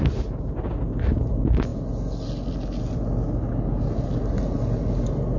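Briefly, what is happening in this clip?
Steady low rumble of a car's cabin while driving slowly, engine and road noise heard from inside.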